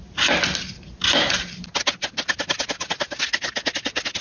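Kitchen knife slicing a peeled raw potato into thin slices on a plastic cutting board: two separate cuts, then from about halfway a fast, even run of about nine knife taps a second on the board.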